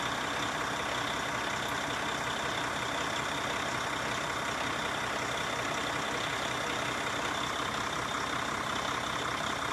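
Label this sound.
truck engine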